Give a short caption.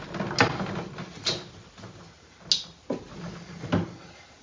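Cabinet door being fitted onto its hinges: about nine irregular knocks and clicks as the door and hinge are pushed and wiggled into place, with handling rustle between.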